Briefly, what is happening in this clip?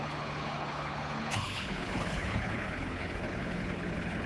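The 1995 International 4900 vacuum truck's diesel engine running steadily.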